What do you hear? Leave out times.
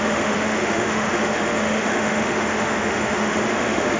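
Band sawmill cutting through a large log: the saw's motor and running blade make a loud, steady noise with a constant hum, mixed with the rasp of the blade in the wood.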